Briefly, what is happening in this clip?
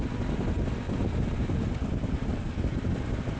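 Motorcycle riding steadily at road speed: the engine's low running note under wind rushing over the helmet-mounted microphone.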